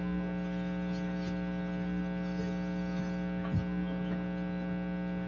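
Steady electrical mains hum in the audio line, a low buzz made of a stack of even tones, with one faint knock about three and a half seconds in.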